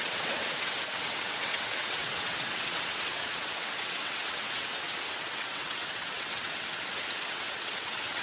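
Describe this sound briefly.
Heavy thunderstorm rain falling steadily, a dense even hiss of drops on roofs and pavement.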